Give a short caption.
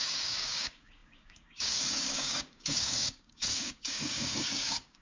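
Aerosol can of brake cleaner spraying through its straw nozzle.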